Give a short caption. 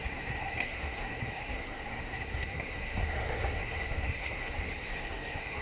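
Muffled underwater sound picked up through a GoPro's waterproof housing while a diver swims over kelp: patches of low rumbling water movement, scattered faint clicks, and a thin steady high whine throughout.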